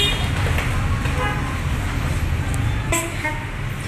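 Steady low rumble with a short, high-pitched toot at the very start and faint voices in the background.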